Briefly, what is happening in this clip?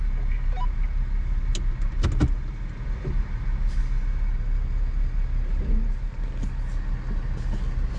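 A vehicle driving slowly: a steady low engine and road rumble with scattered clicks and rattles.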